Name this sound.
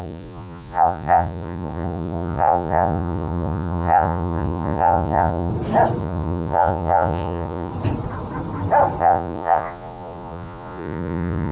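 dog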